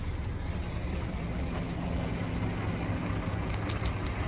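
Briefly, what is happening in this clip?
Diesel engine of a 2008 Scania Irizar coach idling with a steady low rumble.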